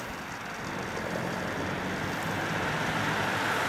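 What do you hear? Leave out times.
Honda VTR250's 90-degree V-twin idling steadily through a WR'S aftermarket silencer.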